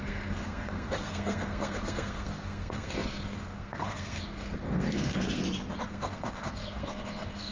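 Pencil scratching on paper in short, quick hatching strokes as a drawing is shaded, with a louder rustle of hand or paper about four and a half seconds in. A faint steady hum runs underneath.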